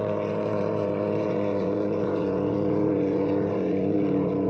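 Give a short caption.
Racing jet boats running at high speed on the river, a loud steady engine drone whose pitch falls slowly over the first two-thirds.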